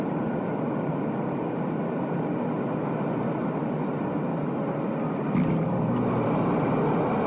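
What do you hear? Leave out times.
Jet airliner engines and rushing air heard loud inside the cabin.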